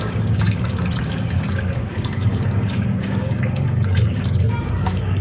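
Cooking oil being poured into an empty steel wok, a steady liquid pour with small splashes against the metal.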